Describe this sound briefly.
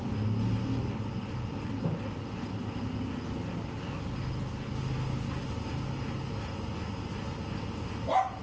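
A dog barking.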